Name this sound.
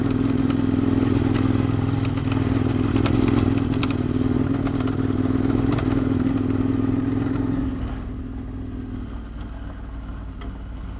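motorcycle engine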